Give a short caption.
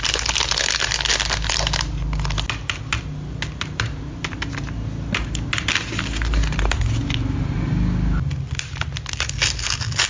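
Shiny foil-lined plastic wrappers crinkling and tearing as they are handled and ripped open by hand, in irregular bursts of rustling.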